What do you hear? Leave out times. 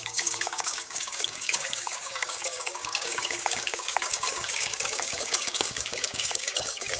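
Scattered light knocks and clicks of food preparation.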